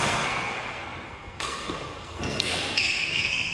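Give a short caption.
Badminton rally.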